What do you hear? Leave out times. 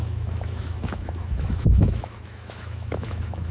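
Footsteps on the wooden plank deck of a footbridge: a run of short, hollow knocks.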